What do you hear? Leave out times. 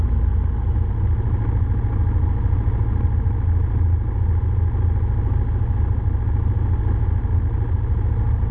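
Cessna F150L's four-cylinder Continental O-200 engine and propeller running steadily in flight, a loud low drone.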